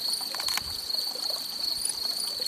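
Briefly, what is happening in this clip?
Insects in the meadow grass stridulating in a steady, high-pitched, continuous chorus with a fast pulsing trill.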